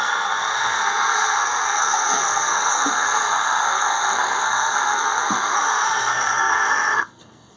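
Barn owl giving its defensive screech, a loud, harsh hiss held steadily for about seven seconds and then cut off abruptly. It is a threat display by a cornered owl.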